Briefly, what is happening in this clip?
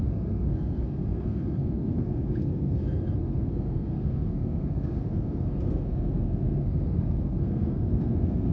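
Jet airliner at takeoff power heard from inside the passenger cabin, through the takeoff roll and climb-out: a loud, steady, deep rumble of engines and airflow.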